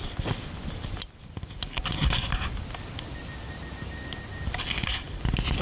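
Footsteps crunching on loose stones and gravel, irregular, quieter for a stretch in the middle and picking up again near the end. A faint steady whistle is heard in the quieter stretch.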